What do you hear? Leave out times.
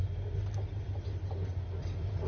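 Diesel locomotive approaching slowly along the track, its engine a steady low drone.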